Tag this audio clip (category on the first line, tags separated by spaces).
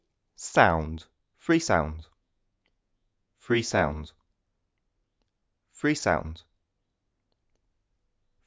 Speech > Solo speech
English France male multi-take freesound20 20s Rode